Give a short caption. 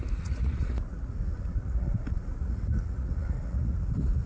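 Wind buffeting the microphone while a mountain bike rolls over a rough dirt singletrack.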